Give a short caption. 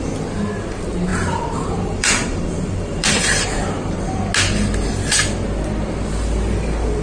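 Knife slicing boiled taro on a plate.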